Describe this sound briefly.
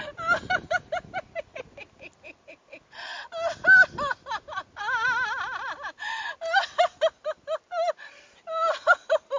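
A woman's deliberate laughter-yoga laughter: long runs of rapid ha-ha pulses with gasping breaths between the runs.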